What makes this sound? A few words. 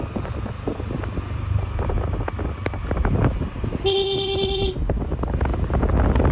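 motorbike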